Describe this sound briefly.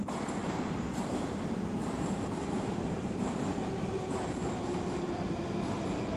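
Moscow Metro train arriving at the platform.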